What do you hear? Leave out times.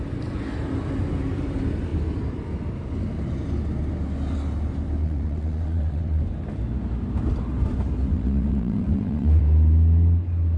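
Car engine and tyre noise inside the cabin at highway speed: a steady low rumble.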